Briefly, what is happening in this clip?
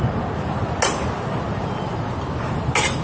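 Training longswords clashing blade on blade in sparring: about seven sharp clanks at uneven intervals, some with a brief ring.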